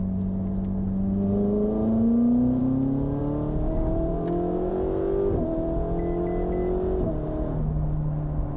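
2017 Ferrari 488 GTB's twin-turbo V8, heard through an aftermarket exhaust, accelerating hard under load. The engine note climbs steadily for about five seconds, drops sharply at an upshift, climbs again, and drops at another shift about seven seconds in.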